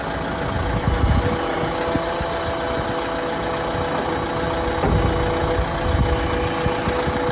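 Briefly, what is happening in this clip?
JCB 3DX backhoe loader's diesel engine running steadily, with a few sharp knocks from the machine.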